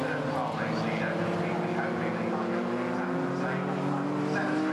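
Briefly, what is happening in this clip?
BMW E36 and E46 3 Series race cars accelerating past on the straight, engines climbing in pitch through each gear and dropping back at every upshift, one car after another.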